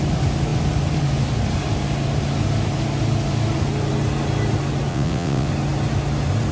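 MasterCraft wake boat running steadily under way, a low engine drone under the wash of wind and water; the sound changes abruptly near the end.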